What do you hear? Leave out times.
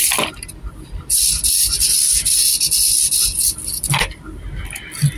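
Small servos of Petoi Bittle robot dogs buzzing with a high, hissy whir as the gyro tilt sensor drives the legs while a robot is tilted by hand.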